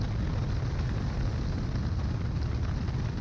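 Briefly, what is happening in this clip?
Light high-wing aircraft in flight, heard from a camera mounted outside under the fuselage: a loud, steady deep rumble of wind buffeting the microphone together with engine and propeller noise.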